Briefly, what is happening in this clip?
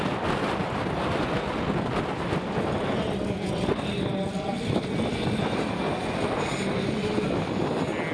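Petrol engine and rotors of a large gasser RC helicopter (Wiplash Gasser, about 1.7 m rotor) running as it takes off and flies, over a heavy rushing of strong wind on the microphone.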